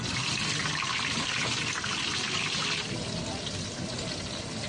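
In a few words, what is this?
frying pan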